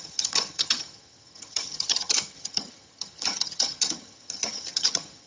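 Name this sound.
loom bands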